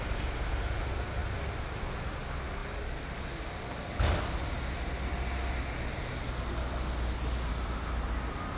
"It’s five o’clock on Thursday with bells, post-carding and howling dog in the time of COVID19" Soundwalk
Chapter XC of Ascolto il tuo cuore, città. I listen to your heart, city
Thursday, May 28th 2020. San Salvario district Turin, walking to Corso Vittorio Emanuele II and back, seventy-nine days after (but day twenty-five of Phase II and day twelve of Phase IIB and day six of Phase IIC) of emergency disposition due to the epidemic of COVID19.
Start at 4:50 p.m. end at 5:19 p.m. duration of recording 29’13”
The entire path is associated with a synchronized GPS track recorded in the (kmz, kml, gpx) files downloadable here:
28 May 2020, ~17:00